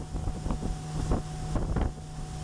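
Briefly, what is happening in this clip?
Motorboat engine running steadily under way, a constant hum with a steady higher tone over it, along with frequent short knocks of the hull on the water and wind buffeting the microphone.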